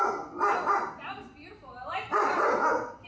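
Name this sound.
dog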